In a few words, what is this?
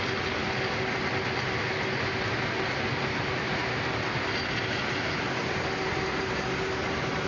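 vehicle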